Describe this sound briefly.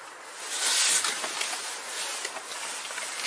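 Rustling of tent fabric and handling noise.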